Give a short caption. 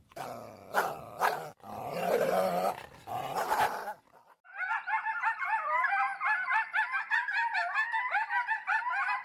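Coyotes calling: a pack's chorus of many overlapping high, wavering yips and howls.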